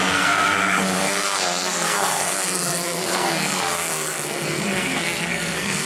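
Small CG-class racing motorcycles running hard. Their engine notes rise and fall as they accelerate through a bend and pass.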